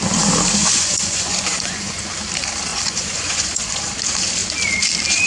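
Dry leaf litter crackling and rustling under a baby macaque's feet as it walks and climbs, with two sharp crisp clicks. Near the end come a few short high chirps, stepping in pitch.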